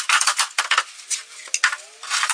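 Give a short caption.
Loose shelf boards clacking against each other and knocking onto small metal shelf pegs as they are set into a cube bookcase: an irregular run of sharp clicks and knocks.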